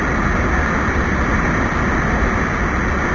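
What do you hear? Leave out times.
Rushing wind and road noise from a street motorcycle ridden on a paved highway, picked up by a GoPro riding along.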